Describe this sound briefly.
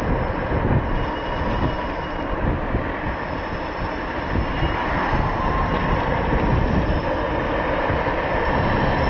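Wind buffeting the microphone and tyre rumble from an electric scooter riding along a street.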